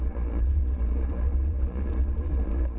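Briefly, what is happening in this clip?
Wind buffeting the microphone of a camera on a racing bicycle moving at speed, mixed with road noise, loud and steady.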